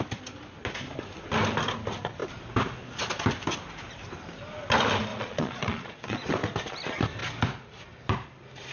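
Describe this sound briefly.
Basketball bouncing on a concrete court during one-on-one play.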